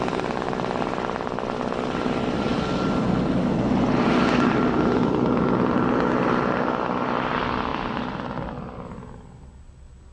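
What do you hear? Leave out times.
Helicopter engine and rotor running, loud and steady with a high whine over a low drone.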